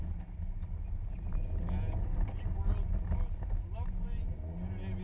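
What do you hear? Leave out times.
Naturally aspirated Subaru boxer engine heard from inside the cabin, revving up and down repeatedly as the car is driven hard through a snow autocross course, with a steady low rumble underneath.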